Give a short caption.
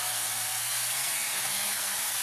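Makita cordless electric chainsaw cutting through a wooden stump.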